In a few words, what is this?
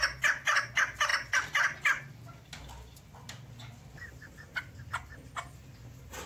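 chukar partridge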